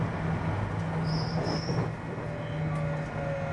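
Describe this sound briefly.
Inside a JR West 521 series electric train with a Toshiba IGBT-VVVF inverter, running along the line: a steady rumble of wheels and running gear with a low hum.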